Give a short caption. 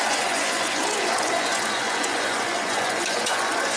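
Egg-and-vegetable batter sizzling steadily in metal molds on a hot flat-top griddle.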